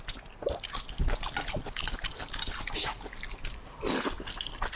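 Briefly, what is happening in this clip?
Close-miked slurping of thick wheat noodles in mushroom and meat sauce.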